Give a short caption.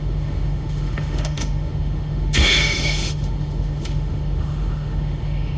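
Metal tool parts clinking and knocking as the hydraulic cylinder and adapter cups of a bushing press kit are taken off a freshly pressed cab bushing.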